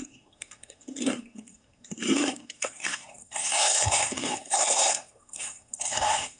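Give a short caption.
A person chewing and crunching crisps, a string of irregular close crackly crunches, with a few longer, louder noisy spells mixed in.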